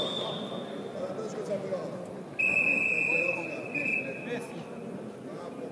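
Wrestling referee's whistle: a faint short whistle just after the start, then a loud, steady blast about two and a half seconds in that lasts about a second and a half, stopping the action on the mat. Voices and murmur in the arena run underneath.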